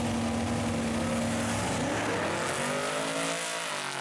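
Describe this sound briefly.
Two drag-racing cars, a compact pickup and a full-size sedan, launching off the line and running down the drag strip at full throttle. The engines hold a steady note on the line.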